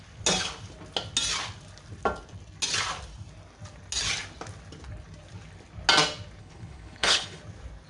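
Spatula stirring chicken pieces in a wok, scraping the pan in separate strokes about once a second.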